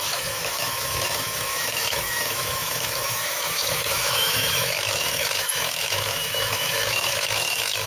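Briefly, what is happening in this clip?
Electric hand mixer switched on and running steadily, its twin beaters whisking sugar and yogurt in a ceramic bowl.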